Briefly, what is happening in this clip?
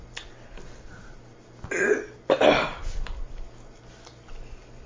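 Close-miked eating sounds: chewing and lip-smacking on a jalapeño cheddar sausage.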